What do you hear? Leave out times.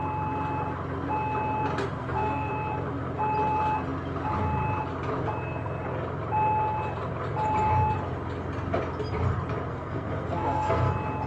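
Hyundai forklift manoeuvring.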